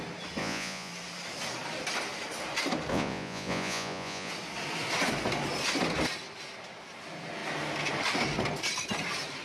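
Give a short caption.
Sheet-metal stamping press on a coil-fed press line, running: repeated sharp metallic clanks of the die strokes and the parts, over a busy factory clatter.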